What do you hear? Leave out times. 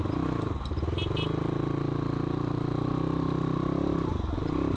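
Crossfire 250 dirt bike engine running under way.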